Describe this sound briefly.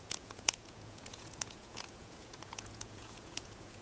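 Wood campfire crackling, with frequent irregular sharp pops and snaps.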